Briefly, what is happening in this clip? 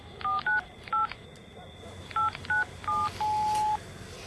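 Mobile phone keypad tones as a number is dialled: about a dozen short two-tone beeps in three quick groups, the last one held a little longer.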